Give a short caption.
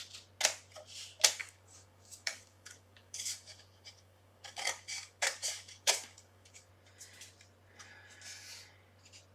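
Scissors snipping through decorative paper in runs of short cuts with pauses between, trimming the excess paper from the corners of a paper-covered cardboard frame.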